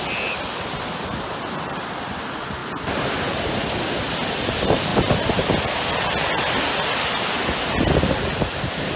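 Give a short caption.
Surf breaking and washing over a shingle beach, with strong wind buffeting the microphone in heavy gusts.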